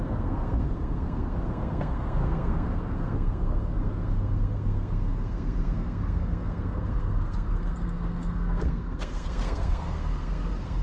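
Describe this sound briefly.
Road traffic on a city street.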